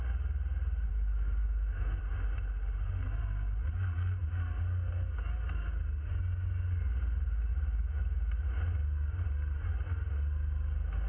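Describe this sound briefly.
Yamaha YXZ1000R side-by-side's three-cylinder engine running under way, heard from inside the cab, its pitch rising and falling with the throttle.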